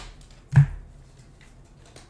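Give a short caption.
Trading cards handled and flipped through one at a time: soft slides and ticks of card stock.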